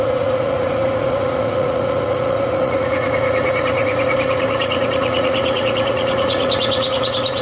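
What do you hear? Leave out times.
Milling machine spindle running a countersink cutter into the bolt holes of a welded steel transmission adapter plate: a steady machine hum under a wavering higher cutting whine.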